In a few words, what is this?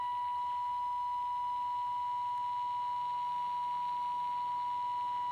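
test tone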